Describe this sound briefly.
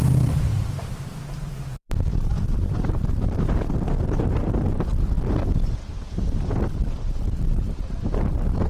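Street noise with heavy wind rumble buffeting the microphone.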